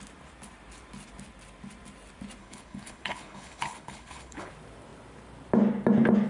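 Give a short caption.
Light clicks and taps.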